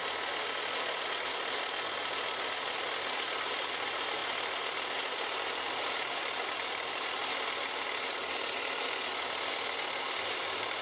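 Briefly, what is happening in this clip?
Milling machine's spiral end mill cutting into a polyethylene block.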